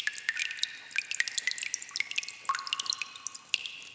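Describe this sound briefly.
Water dripping.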